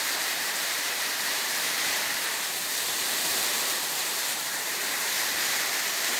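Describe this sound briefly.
Heavy rain pouring down steadily onto concrete, a loud even hiss of rainfall.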